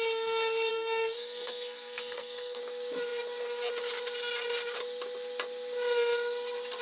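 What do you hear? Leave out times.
Random orbital sander running on the edge of a curved wooden board.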